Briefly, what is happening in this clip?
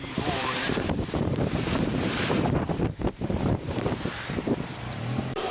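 Swollen flood river rushing, with wind gusting hard on the microphone in irregular buffets.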